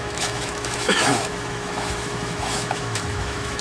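Table sounds of eating at a restaurant: small clicks and rustles as fries are picked from paper-lined baskets, over a steady electrical hum. A short vocal sound with a sharp onset about a second in is the loudest moment.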